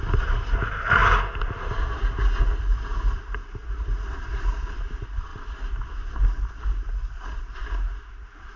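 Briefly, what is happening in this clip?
Wind buffeting an action camera's microphone.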